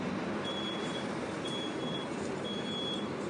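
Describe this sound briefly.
Scania K310UB city bus heard from inside the passenger cabin: the rear-mounted five-cylinder diesel engine and drivetrain drone as the bus drives.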